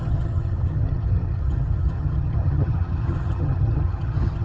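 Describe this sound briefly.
Steady low rumble of wind and travel noise on the microphone of an action camera moving along a road.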